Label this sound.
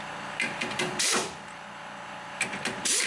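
impact wrench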